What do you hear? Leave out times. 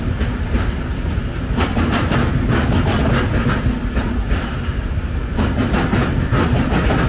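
A train passing at close range, its wheels clattering over the rail joints in a steady run of beats.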